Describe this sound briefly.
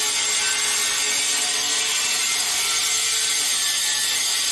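Airport luggage trolley rolling over the tiled terminal floor: a steady rattling, grinding wheel noise with faint wavering squeaks.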